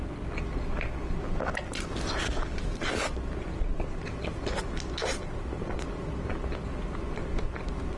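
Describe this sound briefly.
Close-miked eating on a clip-on microphone: biting and chewing a cream-filled puff pastry, with scattered sharp clicks and crackles from the crust and mouth throughout.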